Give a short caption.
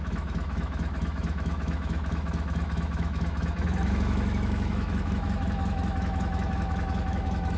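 John Deere 318 garden tractor's Onan flat-twin engine cold-starting on choke.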